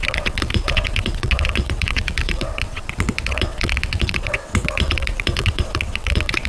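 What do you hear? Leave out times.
Typing on a Cheap60 mechanical keyboard with Glorious Panda tactile switches, ePBT keycaps and PE-foam and Tempest mods.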